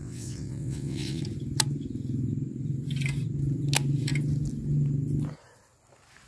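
Shimano Bantam XG baitcasting reel being cranked to wind in line: a steady low whirr with a couple of sharp ticks, stopping abruptly about five seconds in.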